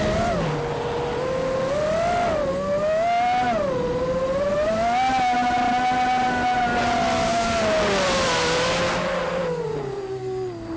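A small quadcopter's electric motors and propellers whine, the pitch rising and falling constantly with the throttle, with gusts of wind noise on the onboard microphone. The whine sinks low about ten seconds in and climbs sharply again at the end.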